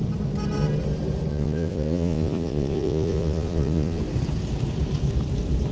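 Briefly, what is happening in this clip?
Steady engine hum and tyre noise heard from inside a car driving on a wet road.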